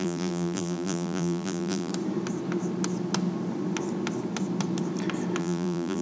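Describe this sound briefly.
Chalk writing on a blackboard.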